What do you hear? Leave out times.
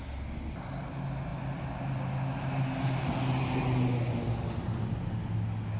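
A heavy diesel dump truck passing close by.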